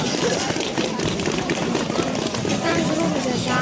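Indistinct voices chattering quietly, with scattered clicks and rustling throughout.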